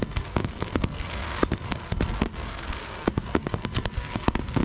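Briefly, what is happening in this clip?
Aerial fireworks shells bursting in quick succession.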